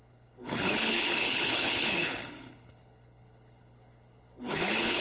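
Nutri Ninja Auto IQ 1000-watt blender pulsing on its automatic Ultra Blend program, blending frozen fruit and milk. The motor spins up with a rising whine under a second in, runs for about a second and a half and winds down. After a pause of about two seconds it spins up again near the end.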